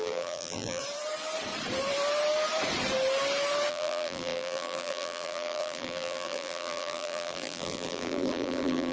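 Highly tuned Mazda RX-7 engine, rated at about 1200 bhp, running flat out on a chassis dyno. Its pitch climbs in a series of steps, dipping briefly between them as it shifts up through the gears. About seven and a half seconds in it backs off to a steadier, lower note, then starts to rise again near the end.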